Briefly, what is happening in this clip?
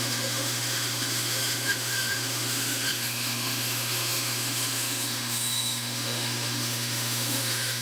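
Band saw running steadily, its blade cutting through a block of wood, over the constant hum of the motor.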